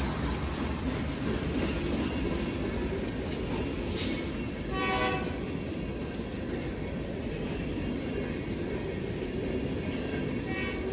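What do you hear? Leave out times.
Freight train passing close by.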